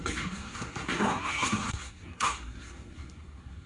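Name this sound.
cat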